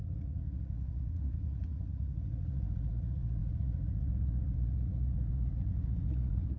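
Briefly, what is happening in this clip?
1982 Ford F-150's inline-six engine running at low speed, heard from inside the cab.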